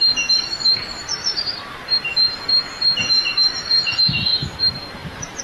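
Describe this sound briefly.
Several songbirds singing together.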